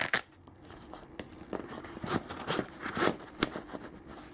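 Nylon flashlight holster with a hook-and-loop flap being handled as a flashlight is fitted into it: faint fabric rustling and rubbing with a few light ticks, and a short rasping burst just after the start.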